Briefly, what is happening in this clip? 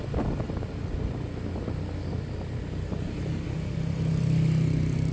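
Road traffic of motorcycles and cars, heard from a vehicle moving among them.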